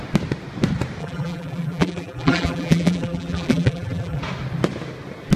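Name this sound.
fireworks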